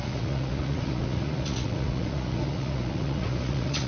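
Room tone: a steady low hum with two faint, short clicks about two seconds apart.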